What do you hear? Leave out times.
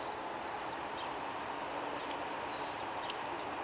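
Prairie warbler singing.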